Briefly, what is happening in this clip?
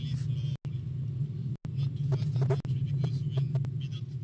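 Nissan GT-R's twin-turbo V6 heard from inside the cabin at track speed: a steady low engine drone with road noise.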